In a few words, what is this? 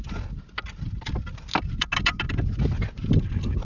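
bolts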